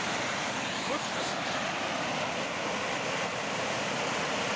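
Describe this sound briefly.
Muddy floodwater surging through the opened gates of a canal headworks and churning past brick piers, a loud, steady rushing torrent.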